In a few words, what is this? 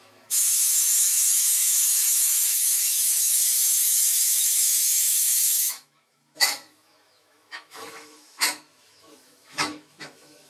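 pressure cooker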